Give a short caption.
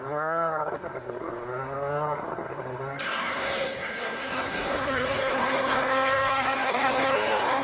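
Snowmobile engine revving hard, its pitch rising and falling again and again as the throttle is worked through deep powder.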